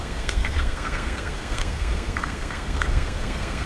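Kayak paddle strokes: the blade dipping and splashing in the lake water, with drips and a few sharp ticks, over a steady low rumble.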